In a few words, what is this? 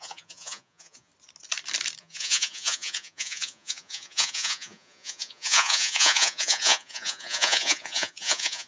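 foil wrapper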